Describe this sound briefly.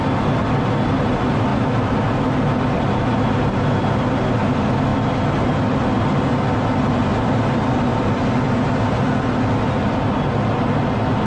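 Steady noise inside the cockpit of an F-16 fighter in flight: the jet engine and the airflow rushing over the canopy, with a faint high steady tone over it.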